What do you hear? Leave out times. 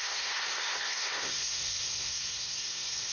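Air hissing out of a car tire through its valve stem as the tire is deflated for demounting.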